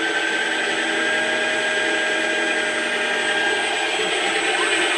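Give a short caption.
Motors of a DIY CNC lathe running an OD-turning G-code program without a workpiece.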